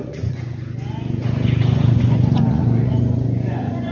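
A motor engine running steadily, growing louder about a second in and then holding a low, even hum.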